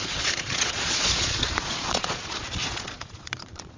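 Broccoli leaves rustling and crinkling as they are handled and pushed aside, with a few light ticks. It dies down about three seconds in.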